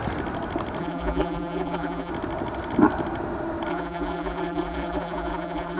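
Steady hiss with a faint low hum from a faulty microphone, and a single knock about three seconds in.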